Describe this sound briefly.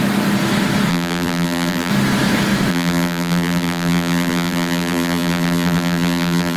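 Light aircraft's piston engine and propeller running steadily in flight, heard from inside the cockpit, a constant drone with no change in pitch.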